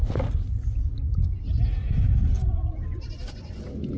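Livestock bleating faintly in the background over a low rumble, with a sharp tap about a third of a second in, such as a mason's trowel working wet cement.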